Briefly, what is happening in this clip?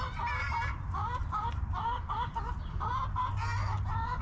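Backyard hens clucking.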